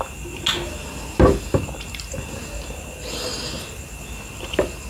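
Close-up eating-show mouth sounds after a drink of water: a few sharp lip-smack clicks and one dull thump about one and a half seconds in. Near the end comes a soft rustle as fingers gather rice from the plate.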